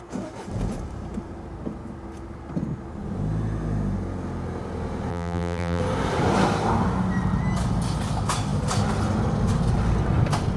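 Car engine pulling away and gathering speed, growing louder from about three seconds in, with a few light knocks over it.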